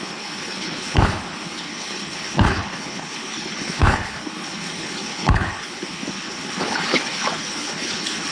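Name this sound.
mallet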